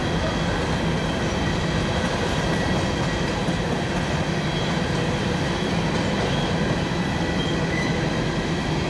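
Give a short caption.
Freight train of hopper cars rolling past, a steady rumble and clatter of wheels on rail throughout.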